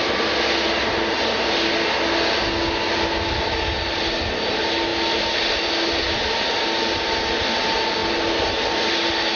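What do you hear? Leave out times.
Jet airliner's engines running steadily: a constant loud rushing hiss with a steady hum and a faint high whine that sinks slightly in pitch.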